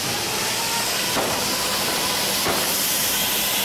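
Spindle veneer peeling lathe running, its knife peeling veneer from a turning log: a steady loud hiss over a low hum, with a faint tick about every second and a quarter.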